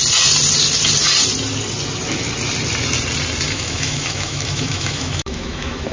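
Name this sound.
frying fish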